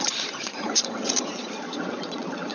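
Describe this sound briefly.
Wooden stick scraping and poking into the soil of a tree's root ball, loosening crumbly soil from among the roots: a few sharp clicks.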